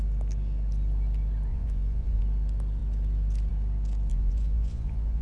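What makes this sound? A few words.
hum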